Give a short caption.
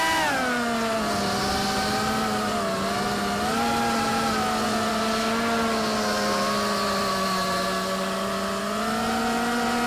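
FPV quadcopter's electric motors and propellers whining, heard from the quad's onboard camera. The pitch shifts up and down with the throttle.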